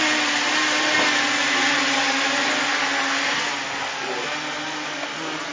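Motors and propellers of a home-built RC tricopter in a carbon-fibre sphere cage running with a steady whine as it lifts off and flies away, growing fainter from about three and a half seconds in.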